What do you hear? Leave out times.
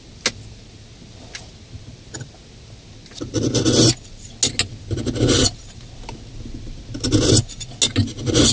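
Steel plane iron being rubbed back and forth on a diamond sharpening plate.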